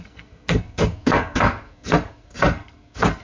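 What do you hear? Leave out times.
Chef's knife slicing an onion on a plastic cutting board.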